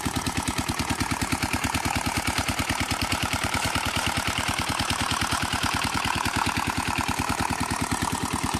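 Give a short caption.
Small stationary engine driving a steel-cable winch drum, running steadily with a fast, even chug.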